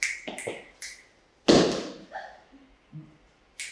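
A few light taps, then one loud, sharp knock a little under two seconds in, followed by a short room echo.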